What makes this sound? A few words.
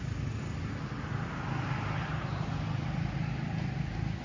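vehicle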